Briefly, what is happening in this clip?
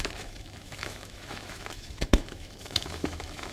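Dyed, reformed gym chalk being crushed and crumbled by hand: a steady dry crunching with frequent sharp snaps at irregular moments as chunks break apart.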